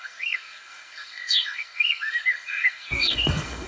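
Small birds singing: a string of short whistled chirps that rise and fall, with a couple of quick downward-sliding calls.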